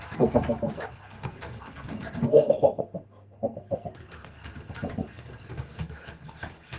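A man laughing in short bursts, about half a second in and again around two and a half to three and a half seconds in, the second time as a run of quick repeated laughs, over light clicking and scuffling.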